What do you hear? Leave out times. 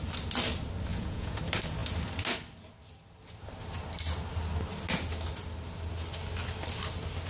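Packing tape being pulled and torn off a cardboard shipping box, with the cardboard crackling and rustling in irregular bursts of clicks, over a steady low hum.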